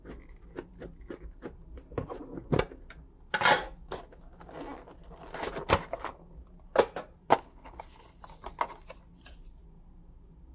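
Handling and opening a metal trading-card collector tin: irregular clicks, taps and knocks of the tin and its plastic insert, with a few short rustles and scrapes.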